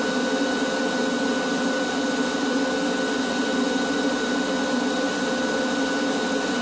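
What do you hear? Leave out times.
Canister vacuum cleaner running steadily with a constant whine, drawing through a long hose as the ceiling is vacuumed.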